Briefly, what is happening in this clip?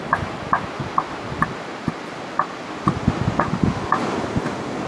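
Bull northern elephant seal giving its threat call during a dominance display.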